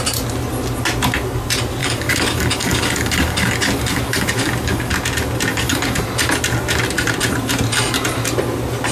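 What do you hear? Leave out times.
Irregular small clicks, taps and rattles of hands and a screwdriver working on the sheet-metal chassis and plastic parts of an opened CD player, over a faint steady low hum.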